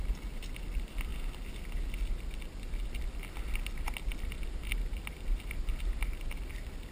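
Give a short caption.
Cannondale bicycle rolling along a paved path: a steady low rumble of tyres and wind, with scattered light clicks and rattles from the bike.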